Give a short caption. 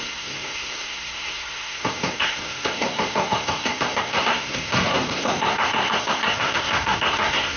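Pork pieces sizzling in hot oil in a stainless steel pot, a steady frying hiss.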